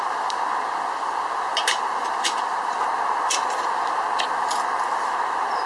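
Small wood fire crackling in a folding metal stick stove: scattered sharp pops over a steady hiss, with a stainless steel pot set down on top of the stove.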